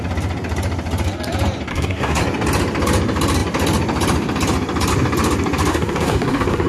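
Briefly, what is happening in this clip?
Powertrac Euro 50 tractor's three-cylinder diesel engine running steadily with a rapid, even beat while it tows a thresher.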